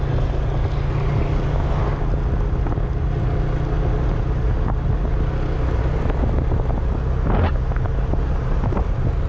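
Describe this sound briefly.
Motor scooter running steadily while ridden, with a steady low drone and road noise.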